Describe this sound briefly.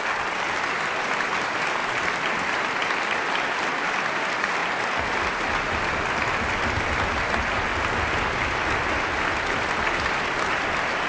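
Concert audience applauding.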